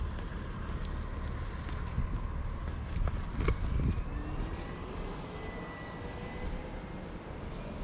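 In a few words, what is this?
traffic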